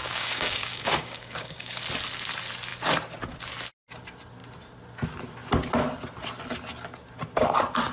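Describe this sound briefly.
Floam slime, full of tiny foam beads, stretched, folded and squeezed by hand, giving a dense, steady crunchy crackling.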